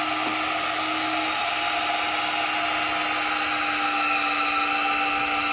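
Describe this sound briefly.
Corded drill motor driving the Power Krawl stair climber's chain-driven gearbox and tracks, running with a steady whine as the crawler climbs concrete steps.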